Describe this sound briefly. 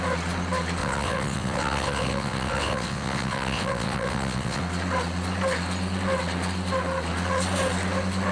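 Oliver small square baler running behind a tractor, its pickup reel feeding loose hay, over the steady drone of the tractor engine.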